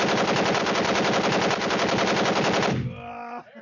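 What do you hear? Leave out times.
Heckler & Koch G3 battle rifle in 7.62×51 mm firing fully automatic in an indoor range lane.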